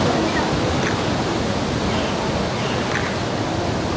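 Steady, even outdoor background noise, a hiss across the whole range, with two faint short ticks, about a second in and near three seconds.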